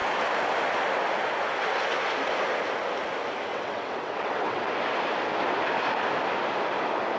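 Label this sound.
ocean surf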